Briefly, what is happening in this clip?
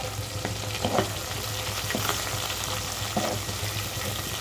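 Marinated ladyfish pieces shallow-frying in hot oil in a kadai: a steady sizzle of bubbling oil, broken by a few scattered clicks and taps.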